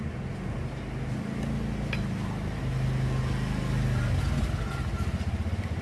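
A low, steady mechanical hum that grows gradually louder, its pitch stepping down a little about halfway through.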